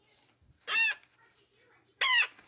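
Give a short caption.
A 25-day-old African grey parrot chick giving food-begging calls while being hand-fed.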